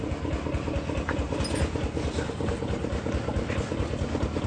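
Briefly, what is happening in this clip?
An engine or motor running steadily with a rapid low throb.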